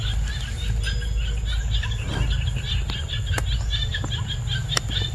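Forest ambience: rapid, repeated high chirping of small birds over a steady low rumble, with a couple of sharp clicks in the second half.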